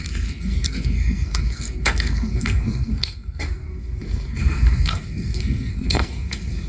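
A person biting into and chewing a charred, fire-cooked small fish, heard as scattered crisp crunches and clicks over a low rumble.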